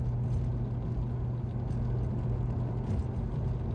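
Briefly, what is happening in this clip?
A 1996 Ford Mustang GT's V8, fitted with cams, shorty headers and a Magnaflow H-pipe exhaust, heard from inside the cabin.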